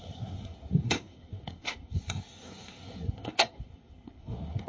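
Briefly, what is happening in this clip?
Plastic clicks and knocks from a Barbie toy dollhouse being handled, its hinged doors and window frames snapping: four sharp clicks among softer taps, over low rustling.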